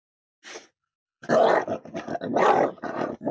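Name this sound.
dog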